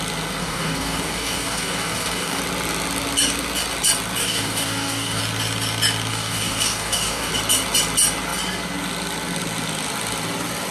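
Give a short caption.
Neato Botvac robot vacuum running on a sofa cushion.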